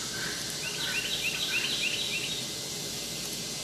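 A bird calling outdoors: a quick run of repeated high chirps, about five a second, lasting under two seconds, over steady outdoor background noise.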